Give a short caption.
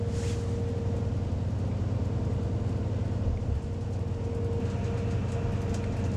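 Intercity bus heard from inside the cabin: a steady engine hum.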